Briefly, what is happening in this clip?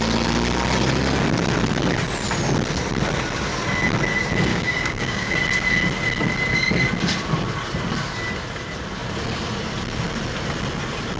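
Mitsubishi L200 pickup driving slowly along a rough, muddy lane, heard from inside the cab.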